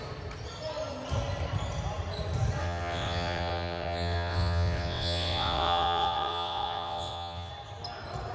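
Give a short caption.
Indoor volleyball being played in a gym: the ball being hit and players' feet thudding on the hardwood court, with players shouting calls now and then, all echoing in the large hall.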